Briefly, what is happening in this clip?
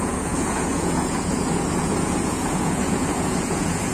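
Tractor-driven maize thresher running steadily: a loud, even mechanical rush with a constant high hiss, and no change in speed.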